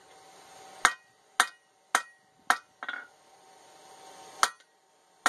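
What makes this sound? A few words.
hammer on anvil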